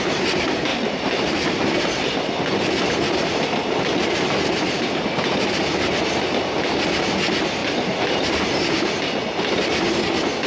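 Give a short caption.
Long freight train of loaded container wagons rolling past, wheels clattering steadily over the rail joints.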